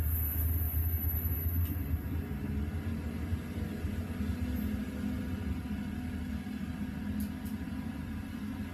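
Diesel High Speed Train (InterCity 125) power car passing and drawing away: a low rumble, loudest at the start and fading as the train recedes, with a steady hum coming in about two and a half seconds in.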